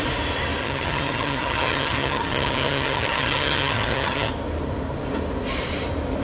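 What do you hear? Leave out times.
Diesel locomotives hauling a passenger train across a long steel railway viaduct, a steady rumble that grows slowly louder as the train approaches.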